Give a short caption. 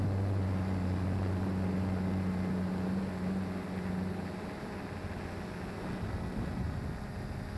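Quadcopter's electric motors and propellers buzzing, heard from the camera on board.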